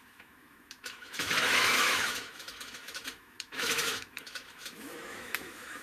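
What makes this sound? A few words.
longarm quilting machine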